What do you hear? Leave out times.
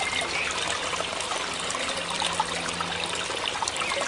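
Water trickling steadily, with no break or change.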